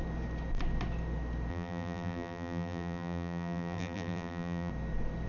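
A metal spoon scraping and clicking against a metal pizza pan while thick scone batter is scooped and pressed into mounds, with a few short sharp clicks. A steady low hum runs underneath.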